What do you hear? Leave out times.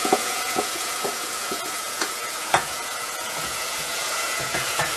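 Washed moong dal and rice hitting hot seasoning in a pressure cooker, sizzling steadily as a wooden spatula scrapes them out of a steel bowl and stirs them in. Scattered knocks of the spatula against the metal.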